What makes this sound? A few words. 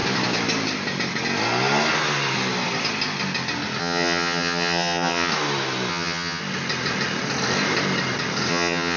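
scooter engine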